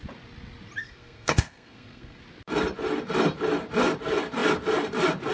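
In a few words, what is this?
nail gun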